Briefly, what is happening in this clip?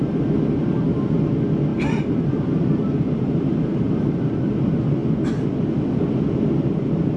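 Steady low roar of an Airbus A330's jet engines and rushing air, heard inside the passenger cabin in flight after takeoff. A few faint clicks sound now and then.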